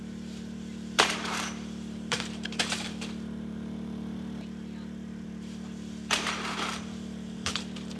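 A BMX bike hitting concrete hard about a second in, followed by several more metallic knocks and rattles of the bike on the ground. Under it a steady low machine hum.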